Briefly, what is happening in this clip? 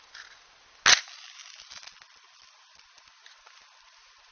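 A match struck on the side of its box.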